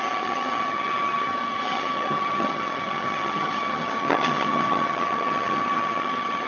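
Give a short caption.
Underground mining machinery at work as an LHD loader tips a bucket of coal onto a belt conveyor.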